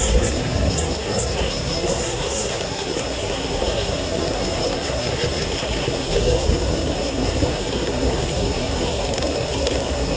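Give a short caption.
Outdoor bush ambience.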